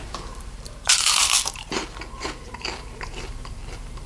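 A crisp, salt-fried prawn cracker bitten with a loud crunch about a second in, then chewed with a few smaller crunches.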